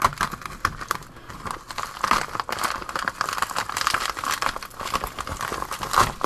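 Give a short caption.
Plastic bubble mailer being slit with a utility knife and torn open by hand: continuous crinkling and tearing of the plastic film.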